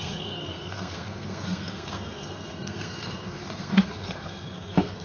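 A bare hand squeezing and mixing thick urad dal batter with chopped onion in a steel bowl: faint squelching, with a couple of soft knocks about three and a half and four and a half seconds in.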